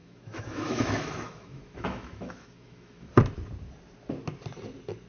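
Household handling sounds: a rustling scrape, then a sharp knock about three seconds in, followed by several lighter clicks and taps.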